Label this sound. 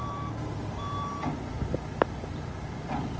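backup alarm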